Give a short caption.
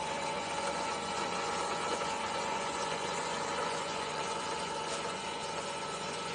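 High-speed 1250 mm cast stretch-film production line running.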